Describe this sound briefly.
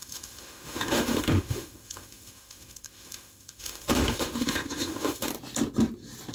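Rustling and crinkling as squishy toys are rummaged through and handled, in several short bursts with quiet stretches between.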